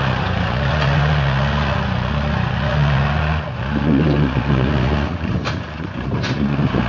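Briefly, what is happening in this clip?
Kubota tractor's diesel engine running under load as its front blade pushes soil.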